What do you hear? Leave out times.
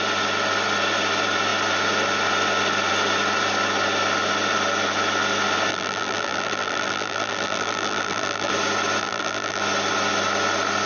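Warco metal lathe running at about 1000 RPM, turning a 12 mm steel bar with a 20 thou cut: a steady motor and gear whine under a hiss.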